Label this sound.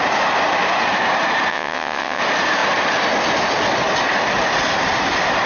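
freight train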